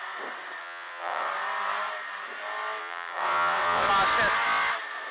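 Rally car engine heard from inside the cabin at full throttle, climbing in pitch as it accelerates, with a louder, harder pull about three and a half seconds in.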